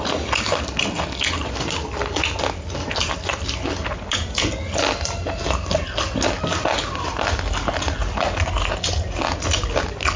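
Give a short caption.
Close-up eating sounds of two people eating mutton biryani with their hands.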